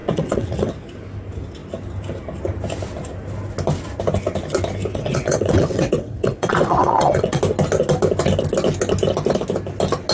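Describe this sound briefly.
A metal whisk beating cake batter by hand in a ribbed glass bowl, clinking and scraping against the glass in quick irregular strokes.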